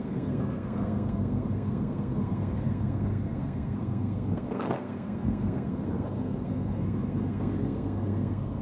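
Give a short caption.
Engines of high-speed passenger boats running toward the shore, a steady low drone.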